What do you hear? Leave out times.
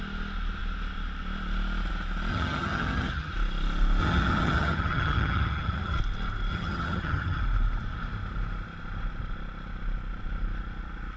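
Small motorbike engine running as it is ridden, its pitch rising and falling with the throttle, under heavy wind rumble on a helmet-mounted microphone, with rattles and knocks scattered through.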